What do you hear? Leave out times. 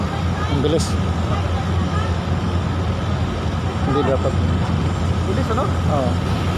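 Ferry's engines running with a steady low drone while the ship comes in to dock.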